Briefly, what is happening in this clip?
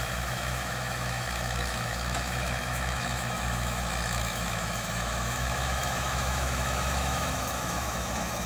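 Tractor diesel engine running steadily under heavy load, hauling a trolley piled high with sugarcane. It grows a little louder late on.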